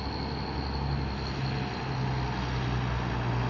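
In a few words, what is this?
tractor engine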